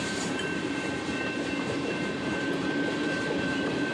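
Tank cars of a Canadian National mixed freight train rolling past: a steady, loud rumble and rattle of wheels on the rails, with a steady high-pitched tone running over it.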